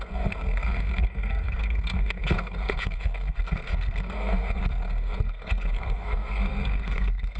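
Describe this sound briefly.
Continuous rumble and rattle of a downhill mountain bike rolling fast over a dirt trail, picked up by a camera mounted low on the fork: knobby tyre on dirt and gravel, with frequent knocks and jolts from bumps.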